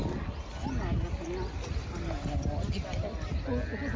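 Indistinct chatter of several people talking at once, over a low uneven rumble.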